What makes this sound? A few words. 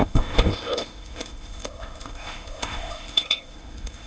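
tandoor bread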